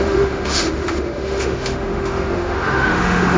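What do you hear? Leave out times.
Steady hum of a motor running, with a few short knocks and scrapes of plastic plant pots being handled and shifted on trays.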